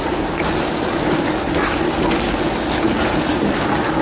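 Chicken breast, potato and carrot in tomato sauce faintly sizzling and bubbling in a frying pan while a wooden spatula stirs it, with a few soft scrapes of the spatula.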